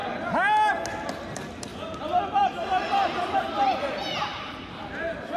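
Loud shouting from coaches and spectators urging on a wrestler, over crowd chatter in a gym, with a few sharp knocks about a second in.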